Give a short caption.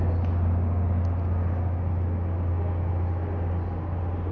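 Room ambience: a steady low hum under a faint murmur.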